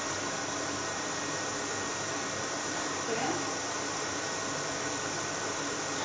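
Steady hiss and hum of a running electric fan, with a faint short parrot call about three and a half seconds in.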